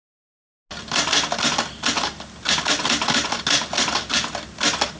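Typewriter keys clacking in an irregular run of quick strikes, several a second, starting about a second in after dead silence.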